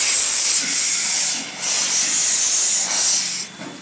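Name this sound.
steam locomotive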